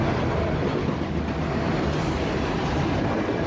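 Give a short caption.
A CSX freight train's autorack cars and boxcars rolling past close by: a steady rumble of steel wheels on the rails with the clickety-clack of wheels passing over rail joints.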